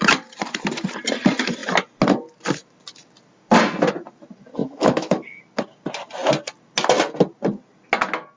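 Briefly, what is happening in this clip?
Plastic shrink wrap on sealed hockey card hobby boxes crinkling and crackling in irregular bursts as the boxes are handled and pulled apart, with denser stretches of rustling.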